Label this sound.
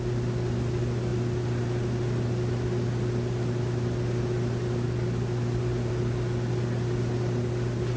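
laptop keyboard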